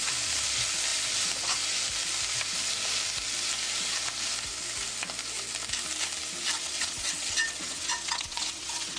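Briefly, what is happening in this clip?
Butter and bacon sizzling in a cast-iron skillet.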